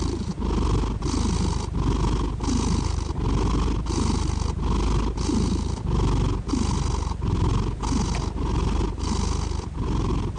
Purring Cat - Schnurrende Katze
Out of my sound archive from my lovely cat Speedy (R.I.P)
Purring, Cat, Animal